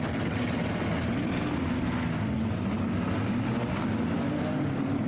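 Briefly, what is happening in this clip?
Several demolition derby cars and minivans revving their engines at once. The engine pitches climb and fall again and again, overlapping throughout.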